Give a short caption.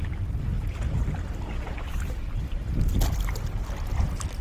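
Paddling a small boat.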